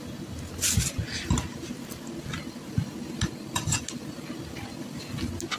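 Wire whisk stirring flour into a thick cookie batter in a bowl, with faint scattered clicks as the wires knock against the bowl's side.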